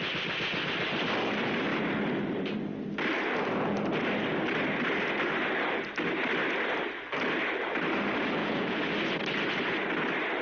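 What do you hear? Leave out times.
Battle sound of dense, rapid gunfire mixed with artillery fire, almost unbroken, with a few brief lulls.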